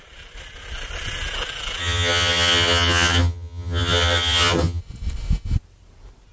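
Losi Trail Trekker RC crawler's electric drivetrain and tyres grinding and scraping over loose dirt, growing louder as it closes in. After the loudest moment it cuts off suddenly, then comes back in short bursts with sudden stops.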